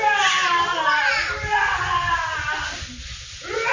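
People laughing and squealing in high-pitched voices, with a brief break about three seconds in.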